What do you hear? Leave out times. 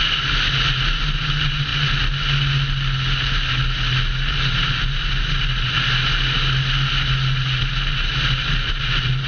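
A car pulls away from a stop and accelerates.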